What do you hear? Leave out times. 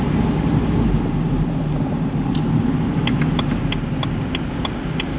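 Car driving in city traffic: steady engine and road rumble that swells and eases slowly.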